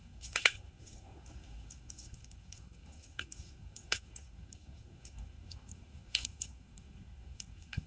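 Screwdriver working a terminal screw on an LC1-D12 contactor to clamp a wire, making scattered faint clicks and scrapes of metal on metal and wire being handled.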